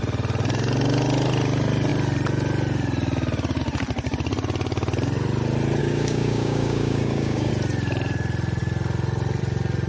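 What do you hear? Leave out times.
Royal Enfield Hunter 350's single-cylinder engine running at low revs as the bike is ridden over a rough trail, its note rising and falling with the throttle.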